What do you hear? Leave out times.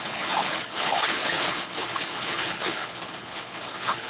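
Someone rummaging through things by hand.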